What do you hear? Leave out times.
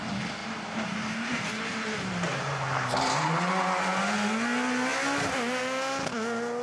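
Ford Fiesta S2000 rally car's naturally aspirated 2.0-litre four-cylinder at full throttle, revving high and shifting rapidly up through the gears, with the engine note falling away into corners and climbing again out of them.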